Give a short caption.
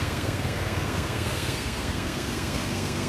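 Steady low rumble of a motor vehicle engine running.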